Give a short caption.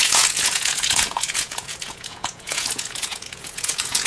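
Plastic shrink-wrap being torn and crumpled off a DVD case: continuous crinkling and crackling full of sharp ticks.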